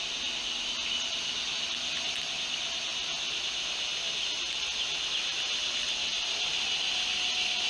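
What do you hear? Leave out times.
Steady outdoor insect chorus of crickets or cicadas, a dense high-pitched trilling hiss.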